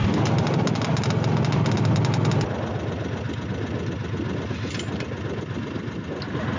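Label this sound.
UTV engine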